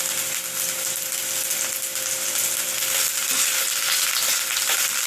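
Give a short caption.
Sliced red onions sizzling and crackling in hot oil in a nonstick frying pan as they are sautéed, a steady dense crackle.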